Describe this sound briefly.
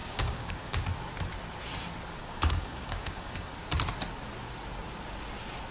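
Computer keyboard typing: irregular keystrokes in small clusters with short pauses between, over a low steady hum.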